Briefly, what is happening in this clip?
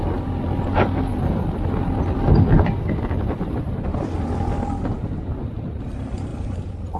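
Italika V200 motorcycle engine running steadily while riding, with a few sharp knocks.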